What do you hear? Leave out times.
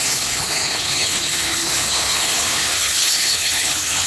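Stiff plastic sheet scraping and rustling as it is handled and laid over bricks.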